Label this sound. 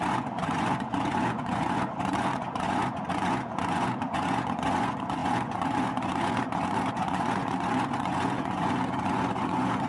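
dragster engine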